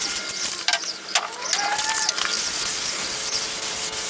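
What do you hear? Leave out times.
Aerosol spray can of primer hissing in steady passes as it coats a cast-iron lathe bed.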